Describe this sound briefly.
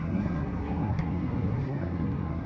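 Bus engine and transmission heard on board as the bus slows to a stop.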